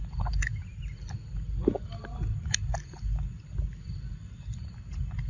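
A macaque biting and chewing soft, ripe orange fruit, with scattered short wet clicks of its eating over a steady low rumble.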